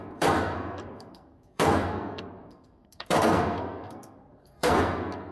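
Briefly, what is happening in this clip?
Glock 19 9mm pistol firing steel-cased ammunition, about twenty shots at an uneven pace, some in quick pairs, with each sharp report ringing out in the echo of an indoor range.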